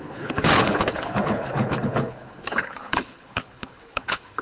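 A vehicle collision: a loud crash about half a second in, followed by a scatter of sharp clicks and knocks.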